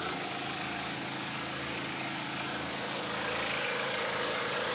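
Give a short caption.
Honda GX160 single-cylinder four-stroke engine running steadily on its freshly cleaned carburetor, driving the air compressor pump.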